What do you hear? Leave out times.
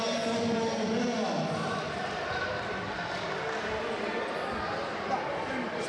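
People talking in a large, echoing hall.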